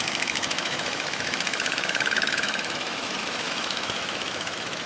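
Engine of a wooden outrigger fishing boat running at speed, a fast even pulsing that swells and fades slightly as the boat passes, over the rush of water and surf.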